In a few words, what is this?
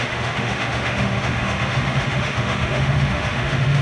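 hum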